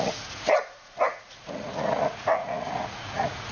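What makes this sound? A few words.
dog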